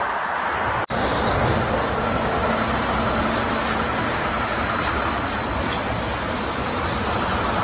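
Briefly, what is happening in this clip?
Loud, steady rumbling noise of moving vehicles.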